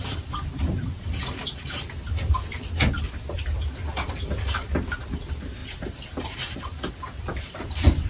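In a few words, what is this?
chicken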